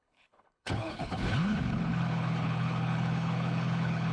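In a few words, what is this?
V8 engine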